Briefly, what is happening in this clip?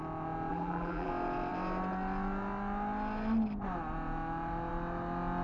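Car engine heard from inside the cabin at full throttle.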